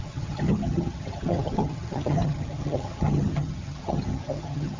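Small waves slapping and lapping against the side of a small moored wooden fishing boat: irregular low slaps about every half second to a second.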